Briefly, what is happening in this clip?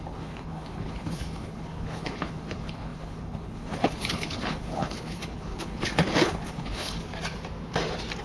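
Hands handling and opening a cardboard phone box: scattered rustles, scrapes and light taps of cardboard.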